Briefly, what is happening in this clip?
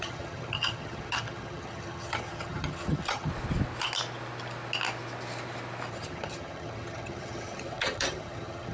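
Plastic makeup compacts and tools clicking and clattering as they are handled: about a dozen sharp clicks and taps.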